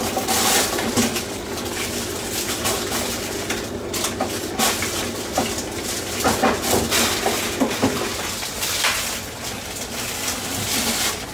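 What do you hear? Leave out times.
Kitchen prep sounds: irregular clicks, knocks and rustles of food and utensils being handled, over a pan of cuttlefish simmering on the hob.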